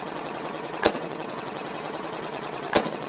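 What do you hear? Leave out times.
A small engine running steadily with a fast, even pulse, broken by several sharp clicks.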